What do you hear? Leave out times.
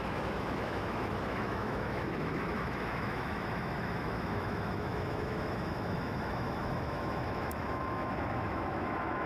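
Boeing 777-300ER's twin GE90-115B turbofan engines at takeoff power: a steady jet roar.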